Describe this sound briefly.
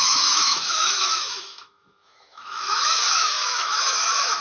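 Scalextric slot car running on its plastic track, a steady whirring hiss of the small electric motor and the guide braids on the rails.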